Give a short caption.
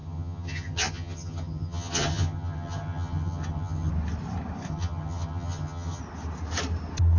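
A marker pen writing on plastic plant labels, with scattered sharp clicks and scratches of the pen and labels being handled.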